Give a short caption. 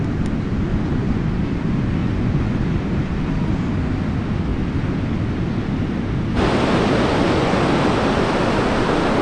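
Heavy surf from a hurricane swell: a steady wash of breaking waves with wind buffeting the microphone.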